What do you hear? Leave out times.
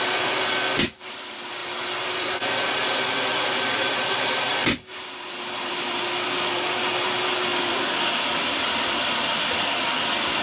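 An electric balloon inflator runs with a steady whine.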